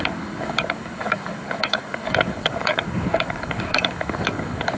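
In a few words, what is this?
footsteps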